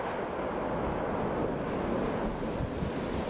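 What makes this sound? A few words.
explosion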